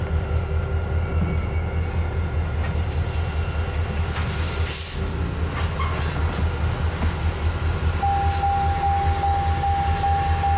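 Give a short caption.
CSX freight train, led by a GP40 diesel locomotive with a road slug, rolling past with a steady, fast rhythmic rumble of wheels on the rails.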